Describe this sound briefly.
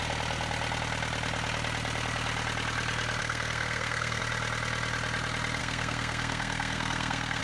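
Four-cylinder inboard marine diesel engine running steadily at idle.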